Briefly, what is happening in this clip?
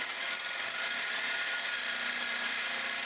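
Electric jigsaw cutting steel plate clamped in a vise.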